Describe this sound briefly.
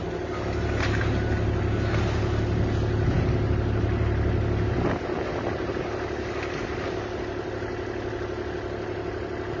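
Excavator engine running steadily under a demolition load, with a constant hum.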